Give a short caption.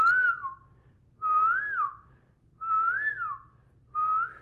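A person whistling an imitation of the Asian koel's call.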